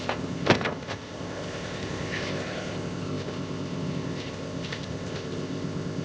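A boat's engine idling steadily, with a single sharp knock about half a second in.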